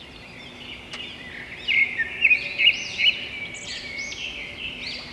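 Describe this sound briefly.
Small birds chirping and twittering in bursts, over a faint steady hum.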